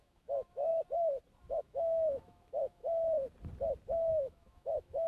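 Spotted dove decoy cooing repeatedly: a few quick short coos, then several short-then-long coos with the long notes held and dropping slightly at the end.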